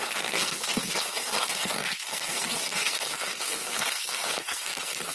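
Latex modelling balloons rubbing and squeaking against each other as a long light-green balloon is twisted and wrapped around a balloon sculpture: a continuous crinkly rubbing with small clicks and a few short squeaks.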